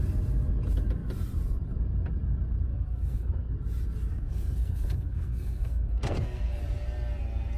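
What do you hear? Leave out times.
Car cabin noise while driving: a steady low rumble of engine and tyres heard from inside the car.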